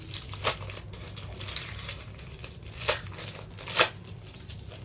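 Crinkling and tearing of a trading-card packet's wrapper as it is opened by hand, with cards being handled, in irregular crackles; the sharpest comes about four seconds in.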